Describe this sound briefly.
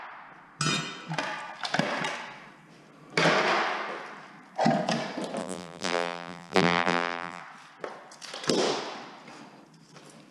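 Hardwood floorboards being pried up with a steel crowbar.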